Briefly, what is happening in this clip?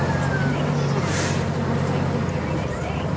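A fire engine's diesel engine running steadily, heard from inside the cab.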